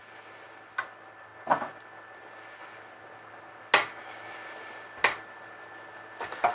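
Sharp metallic clicks and knocks as a pipe flaring tool's bar and yoke are handled in a bench vise and a small metal pipe is fitted into it. The clicks come one to two seconds apart, with a quick cluster near the end.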